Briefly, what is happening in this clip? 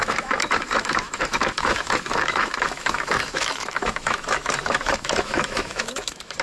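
Dense, fast crackling and rustling of dry cottonwood wood-chip bedding being disturbed.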